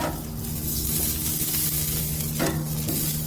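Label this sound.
grill sizzle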